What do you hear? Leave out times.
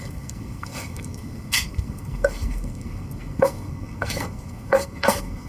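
A wooden spatula knocking and scraping against a nonstick frying pan and a porcelain plate as stir-fried shiitake mushrooms are pushed onto the plate: scattered sharp clicks and knocks.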